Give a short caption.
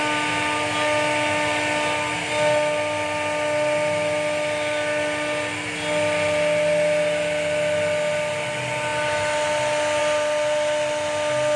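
CNC router spindle whining steadily as its small bit carves a relief pattern into a wooden panel, with the hiss of the cut running under the whine.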